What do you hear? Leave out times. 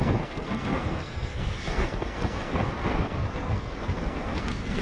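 Wind buffeting the microphone of a handlebar-mounted action camera on a mountain bike descending a dirt trail, mixed with the rumble of tyres and the rattle of the bike over bumps.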